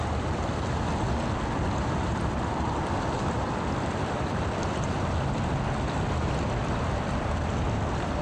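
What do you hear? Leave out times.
Fast-flowing river riffle rushing steadily over rocks, with a low rumble underneath.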